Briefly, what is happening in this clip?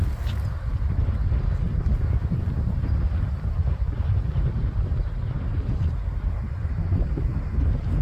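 Wind buffeting the microphone, a low rumble that rises and falls.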